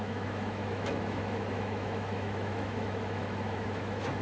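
Kitchen range hood extractor fan running steadily on its lowest setting, a constant low hum with air rush. Two short clicks come about a second in and near the end.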